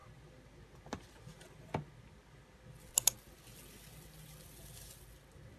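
Plastic wrap rustling and crinkling as it is peeled off a pizza in a cardboard box, from about halfway in, after a few light taps and a quick double click.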